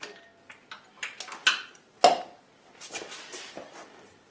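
Metal hand tool clinking and tapping against metal parts: a string of irregular light clicks, the loudest a ringing clink a little past two seconds in.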